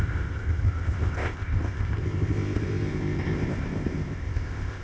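Royal Enfield Continental GT 650's parallel-twin engine running steadily while the bike is ridden, with one brief click about one and a half seconds in.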